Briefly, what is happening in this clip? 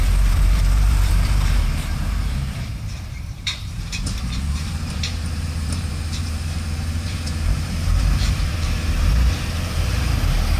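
A six-wheel dump truck loaded with soil, its diesel engine running low and steady as it drives slowly over loose dirt.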